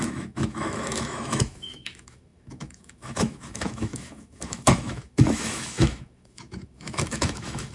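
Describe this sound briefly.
A knife slitting packing tape on a cardboard shipping box, a scratchy tearing with clicks and knocks.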